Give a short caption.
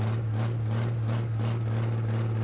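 Pro stock pulling tractor's diesel engine idling.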